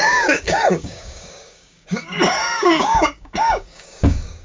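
A man coughing and clearing his throat: two long, strained fits and a short sharp cough near the end.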